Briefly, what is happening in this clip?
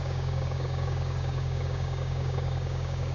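Single-engine light aircraft's piston engine and propeller, heard from inside the cabin, running steadily at low power.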